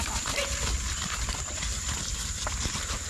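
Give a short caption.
Wind buffeting the microphone in a flickering low rumble, with a steady high whine above it. A few sharp knocks come through.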